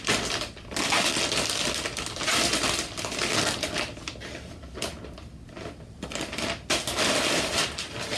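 Clear plastic packaging bag crinkling and rustling in irregular bursts as it is handled and a fabric diaper bag is pulled out of it.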